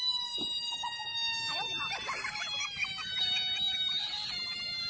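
A large frog giving a long, shrill distress scream after being pawed by a cat. The steady high cry holds for about three seconds, and a second, slightly lower cry follows near the end.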